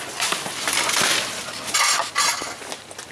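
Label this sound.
hand tools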